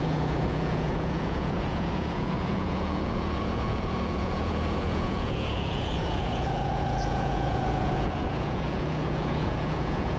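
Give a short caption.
Go-kart engine heard from onboard at racing speed.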